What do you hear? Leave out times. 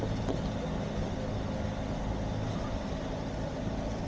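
All-wheel-drive car's engine pulling steadily up a steep off-road incline, with tyre and road noise.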